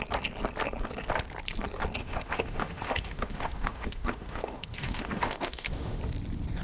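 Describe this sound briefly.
Close-miked mukbang eating of spicy cold noodles: wet slurping, chewing and sticky mouth sounds.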